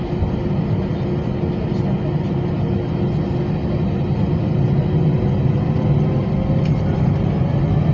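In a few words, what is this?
jet engine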